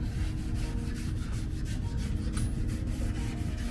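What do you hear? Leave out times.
Sandpaper rubbed by hand in quick back-and-forth strokes over a body-filler repair on a Honda Beat's steel rear quarter panel.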